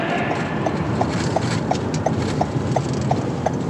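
Car turn-signal indicator ticking steadily, about three short pitched ticks a second, over faint engine and road noise inside the car.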